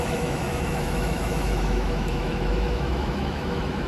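Class 390 Pendolino electric train running slowly past at the platform: a steady low rumble with a faint constant hum.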